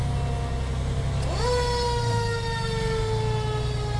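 Fire engine's mechanical siren heard from inside the cab, slowly winding down in pitch, then wound up quickly about one and a half seconds in and left to wind slowly down again. Underneath runs the steady low rumble of the truck's engine.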